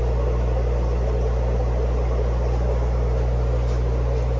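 Steady low hum with a hiss over it: fish-room aeration equipment, an air pump driving the tanks' sponge filters, running continuously.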